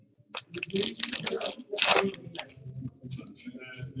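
A foil hockey card pack wrapper crinkling as a pack is taken from the stack and torn open: a run of crackly rustles from about half a second in, loudest around one and two seconds in, then lighter rustling and clicks as the cards are handled.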